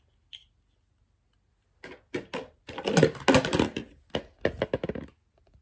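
Lego bricks clattering against one another and a plastic bin: a quick, dense run of hard plastic clicks that starts about one and a half seconds in and stops about three seconds later.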